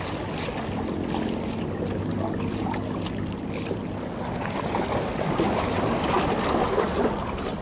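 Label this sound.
waves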